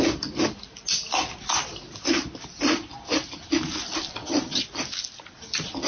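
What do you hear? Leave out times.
Eating sounds.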